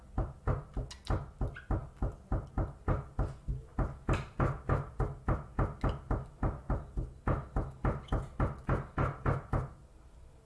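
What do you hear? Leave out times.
A powder-filled cardboard carton of starch knocked down again and again on a table to pack the powder tight.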